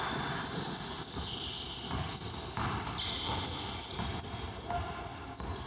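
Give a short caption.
Basketball bouncing on a hardwood gym floor as it is dribbled up the court, with sneakers squeaking sharply and often as players run and cut.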